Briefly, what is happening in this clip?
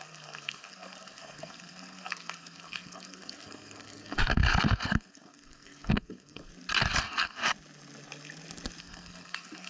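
Underwater sound picked up by a camera on a reef: a constant fine crackling, with a low wavering hum at times.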